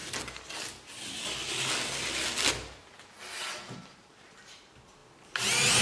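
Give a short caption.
Cordless drill boring holes through an aluminium profile into chipboard.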